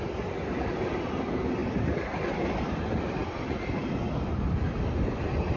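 Container freight train's wagons rolling past at speed: a steady noise of wheels running on the rails, easing slightly near the end.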